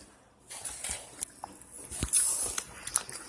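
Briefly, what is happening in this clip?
Close-up eating sounds.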